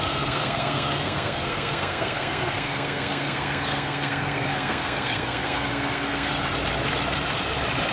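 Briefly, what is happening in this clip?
Steady rush of water from an artificial rock waterfall pouring into a pool, with a low, steady machine-like hum underneath.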